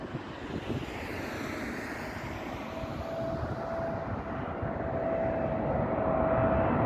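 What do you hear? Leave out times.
Boeing 777-300ER on final approach, its twin GE90 turbofan engines growing steadily louder as it comes nearer.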